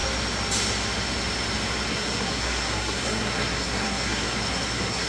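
John Deere 9770 STS combine's diesel engine idling: a steady low rumble and hiss with a thin, steady high whine over it. A short click about half a second in.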